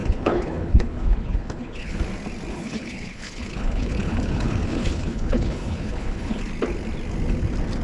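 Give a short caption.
Mountain bike riding over a dirt trail: tyres running on the ground and the bike rattling and knocking over bumps, with wind rumbling on the microphone.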